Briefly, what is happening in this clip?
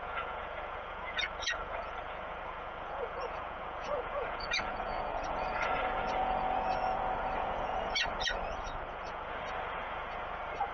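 Peregrine falcon chicks giving short, sharp begging cheeps, a few scattered calls, some in quick pairs, as they are fed, over a steady hiss.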